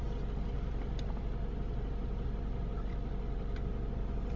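Steady low rumble of a running motor, with a couple of faint clicks.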